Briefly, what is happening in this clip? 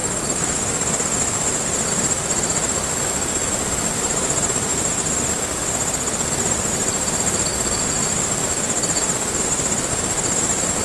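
Insects trilling steadily with a high, rapidly pulsing buzz, with occasional shorter high chirps. Underneath is a steady, even rush of flowing river water.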